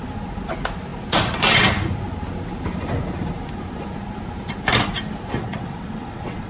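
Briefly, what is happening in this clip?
Several brief metal clinks and scrapes from steel pieces or tools being handled, over a faint steady hum.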